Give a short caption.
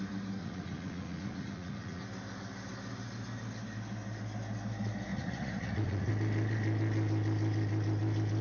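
1989 Ford Mustang LX 5.0's V8 idling steadily while still cold.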